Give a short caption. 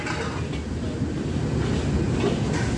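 Steady rush of a gas wok burner and kitchen extractor, with a metal ladle clanking and scraping against the wok several times during stir-frying.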